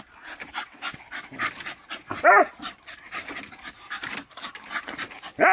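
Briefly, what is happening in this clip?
Jagdterriers panting hard and scuffling as they leap at a hanging fur.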